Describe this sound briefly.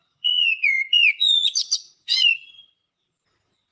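Caged oriental magpie-robin (kacer) singing loudly.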